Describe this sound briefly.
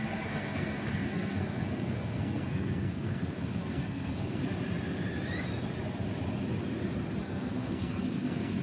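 Electric freight train passing close by.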